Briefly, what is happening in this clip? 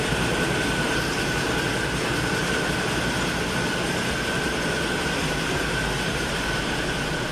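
A 1000 hp Hanshin marine diesel main engine running in the ship's engine room: a steady, unbroken machinery din with a constant high whine over it.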